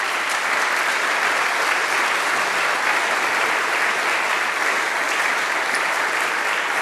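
Audience applauding: dense, steady clapping that starts up right at the beginning and holds evenly throughout.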